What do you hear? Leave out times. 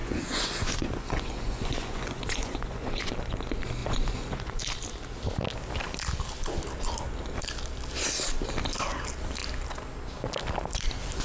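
A person biting into and chewing a flaky baked pastry close to a clip-on microphone: irregular crisp crunches and crackles throughout.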